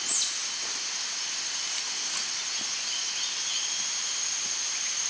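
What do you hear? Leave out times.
Steady high-pitched drone of insects calling in the vegetation.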